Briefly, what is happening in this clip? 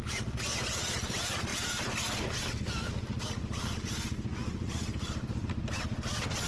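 A motorcycle engine idling steadily, overlaid by a radio-controlled monster truck driving over loose dirt in repeated bursts of hissing, scrabbling tyre noise.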